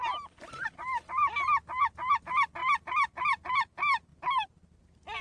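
Herring gulls calling: a rapid run of about a dozen loud, evenly spaced calls, roughly three a second, after some overlapping calls at the start, then a pause and a single falling call near the end.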